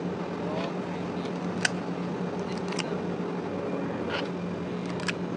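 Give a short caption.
Metal portion scoop clicking and clinking against stainless steel pans as mashed potato is scooped out.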